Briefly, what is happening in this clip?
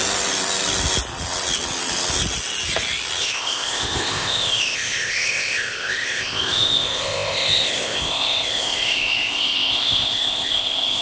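Corded angle grinder with an abrasive disc running against the steel pipes and muffler of an old exhaust, stripping rust and grime.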